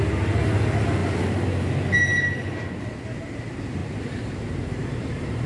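A vehicle engine running steadily with a low, pulsing rumble, and a short high-pitched beep about one and a half seconds in.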